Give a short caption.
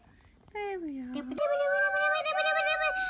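A child's high-pitched voice making long, drawn-out, wavering vocal sounds in play: a short falling glide.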